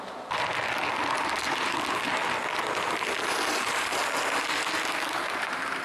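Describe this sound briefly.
Model train running along the layout's track: a steady rolling clatter of metal wheels and motor.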